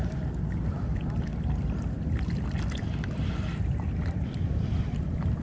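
Steady low rumble of wind on the microphone and the sea, with faint scattered ticks from a Shimano Stradic 4000SW spinning reel being worked while a hooked fish is played on a bent rod.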